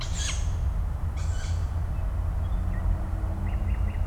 Schloßpark Berlin Buch, park ambience at night, young Tawny owls calling, a Nightingale in the background, and distant traffic noise. At 2:30 an adult is calling, and the kids are getting excited, jumping around in the trees. What to expect from city's nature?
(Sony PCM D50, DPA4060)
6 May 2019, 23:05